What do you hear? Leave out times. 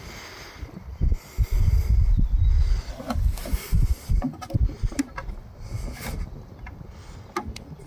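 Wind buffeting the microphone in irregular gusts of low rumble, with short lulls, and a few light handling clicks.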